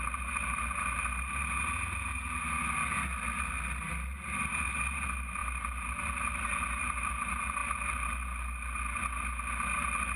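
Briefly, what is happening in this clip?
Radical sports-racer's engine idling and pulling at low speed, a steady drone heard onboard from the cockpit.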